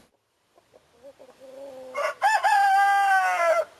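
A rooster crowing once, about two seconds in: a loud call that rises, holds one long note and falls away at the end, after a few soft clucks.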